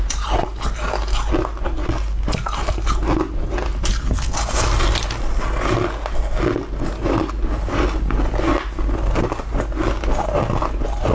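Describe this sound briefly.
Crushed, blue-tinted ice being bitten and chewed close to the microphone: dense, continuous crunching with no real pause.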